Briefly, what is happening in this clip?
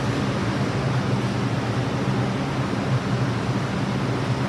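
Steady hiss and low hum of a New York City subway train standing in the station with its doors open: the cars' air conditioning and electrical equipment running, with platform and crowd ambience.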